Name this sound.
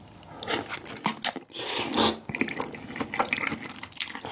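eating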